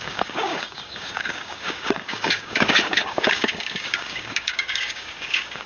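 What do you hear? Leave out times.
Hands rummaging through a nylon backpack.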